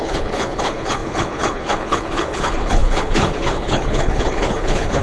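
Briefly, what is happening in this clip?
Roller coaster climbing a chain lift hill: a rapid, even clicking over a low rumble.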